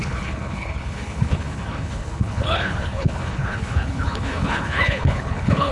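Football kicked on a grass pitch: a few sharp thuds, the loudest about two and a half and four and a half seconds in, with players' shouts calling between them.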